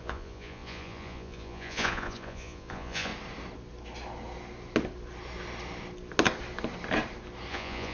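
Aluminium foil tape being pressed and rubbed down by fingers onto a plastic bumper cover: soft crinkling and rubbing, with a few sharp clicks in the second half.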